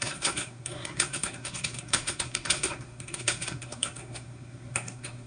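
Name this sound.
keyboard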